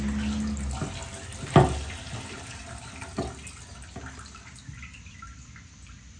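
Gasoline trickling and dripping from a freshly removed fuel pump module back into the fuel tank. A low hum stops about a second in, and a sharp knock comes about two seconds in.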